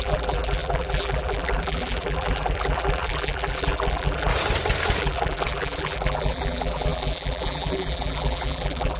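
Engine running steadily with a regular knock, about five beats a second.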